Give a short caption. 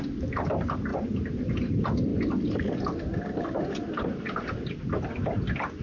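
Low rumbling wind noise on the microphone and small waves lapping against the boat's hull, with scattered light knocks and clicks.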